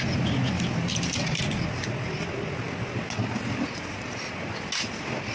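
Hands handling a nylon-string classical guitar on a workbench, working at its bridge and shifting the body: scattered sharp clicks and light taps, the loudest about four and a half seconds in, over a faint low hum.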